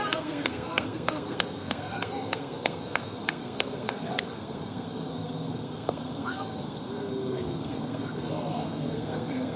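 Rapid, evenly spaced hand-clapping, about three claps a second, that stops about four seconds in, with faint voices behind it. A steady high-pitched whine runs underneath.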